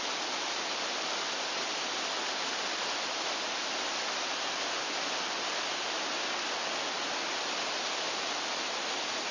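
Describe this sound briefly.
Waterfall and whitewater rushing over a weir and rock ledges: a loud, steady, unbroken water noise.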